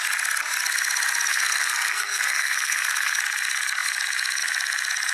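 Toy pop-pop (putt-putt) steam boat running, its candle-heated boiler popping rapidly and evenly in a steady putt-putt rattle as it drives the boat across the water.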